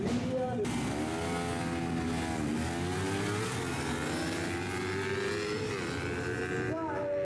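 Two motorcycles launching off a drag-strip start line and accelerating hard through the gears, the engine note climbing and dropping back at each upshift, several times over a few seconds.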